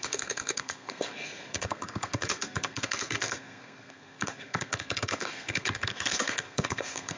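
Typing on a computer keyboard: quick runs of key clicks, with a short pause about three and a half seconds in.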